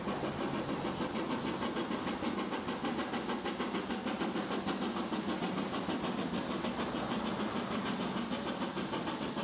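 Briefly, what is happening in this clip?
A steam locomotive approaches and passes with rapid, regular exhaust beats.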